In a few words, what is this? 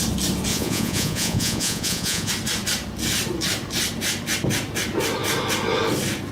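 safety razor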